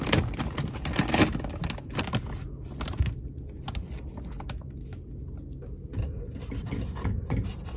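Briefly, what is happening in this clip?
Plastic packaging rustling and crinkling as it is handled, with scattered clicks and knocks.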